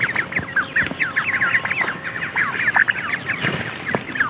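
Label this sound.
grey francolin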